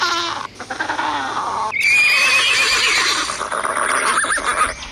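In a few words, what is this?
horse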